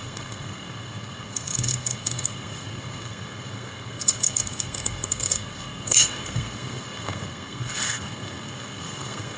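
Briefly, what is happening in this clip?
Pinking shears cutting through fabric in short runs of crunching snips. A few sharp knocks fall between them.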